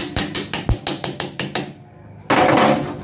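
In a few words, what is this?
piston ring compressor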